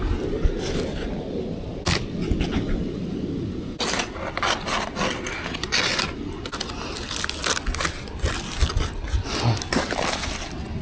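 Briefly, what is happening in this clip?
Camp cooking handling noises: a utensil scraping rice out of a metal camp pot and aluminium foil crinkling, heard as scattered scrapes and clicks.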